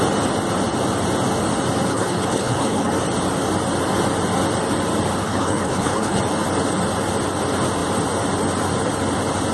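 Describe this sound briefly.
Steady in-flight drone of a Cessna 208B Grand Caravan's single turboprop engine and propeller, heard inside the cabin: an even low hum under a constant rush.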